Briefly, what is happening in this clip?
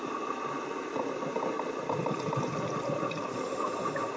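Underwater sound heard through a camera housing: a scuba diver's regulator breathing.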